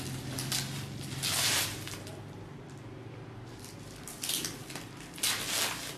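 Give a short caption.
Bubble wrap crinkling and rustling as it is handled and pulled off a wooden baby bed frame.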